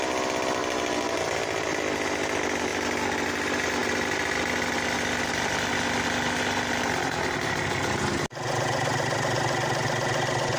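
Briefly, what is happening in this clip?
Yamaha TZM 150's two-stroke single-cylinder engine running on the stand.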